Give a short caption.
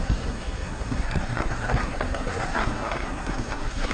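E-mountain bike's tyres rolling over dry leaves and dirt singletrack, a constant crackling patter with scattered sharp clicks and knocks from the bike rattling over the ground.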